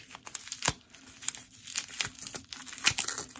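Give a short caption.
Packing tape being picked and peeled by hand off a small bubble-wrapped package, with irregular crinkling of the plastic wrap and small tearing sounds.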